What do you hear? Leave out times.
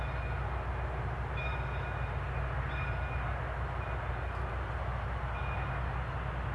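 Steam locomotive standing still and venting steam: a steady hiss over a low rumble.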